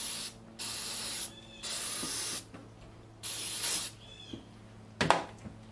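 Aerosol brake cleaner sprayed in four short hissing bursts into a disassembled forklift power steering cylinder to rinse it out, followed near the end by two knocks on the metal workbench.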